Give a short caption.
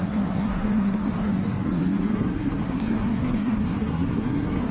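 Motorcycle engine running steadily at cruising speed, with wind and road noise rushing past.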